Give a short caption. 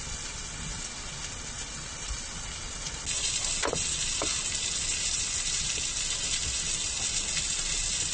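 Tomatoes and peppers sizzling in a frying pan over wood coals.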